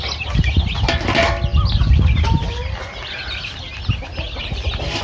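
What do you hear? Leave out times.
A flock of young chickens pecking at feed, clucking and peeping steadily.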